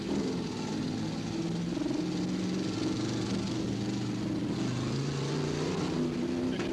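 Several race car engines running together at speed around the oval, their pitches rising and falling and overlapping as the cars lap.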